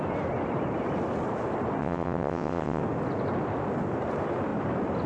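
Steady rush of wind noise across the microphone, with a few faint, high, short bird chirps.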